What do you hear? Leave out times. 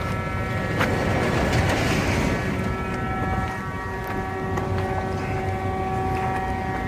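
Steady mechanical hum from a running motor.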